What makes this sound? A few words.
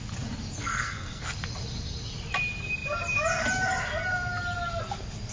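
rooster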